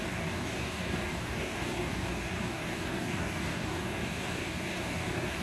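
Steady low rumble of a running rooftop package air-conditioning unit: its fans and compressor operating.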